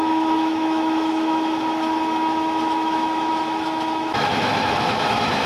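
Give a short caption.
Metal lathe turning a steel shaft with a carbide insert tool, taking roughing cuts. It runs steadily with a high whine of several steady tones.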